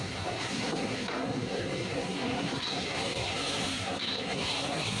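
Food sizzling in a wok over a gas burner as a metal spatula stirs and scrapes it, with a few sharp clinks of the spatula against the wok.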